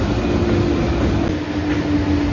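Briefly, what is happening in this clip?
Cabin sound of a JR 205 series electric commuter train on the move: steady low rumble of wheels on rail with a motor hum that slowly falls in pitch, as the train slows.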